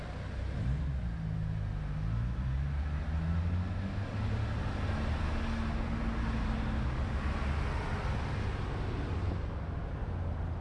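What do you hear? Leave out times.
A small car driving slowly past on a cobbled street, its engine note rising and falling as it changes speed, with tyre noise on the cobblestones.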